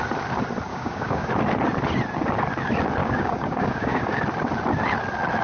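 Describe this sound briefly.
Car driving along a wet, bumpy rural road: steady tyre and engine rumble.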